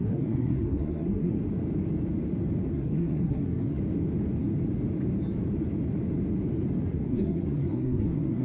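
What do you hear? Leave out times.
Steady low roar of a Boeing 737-800 in flight, its CFM56-7B engines and the airflow heard inside the passenger cabin.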